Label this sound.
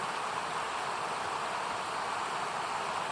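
river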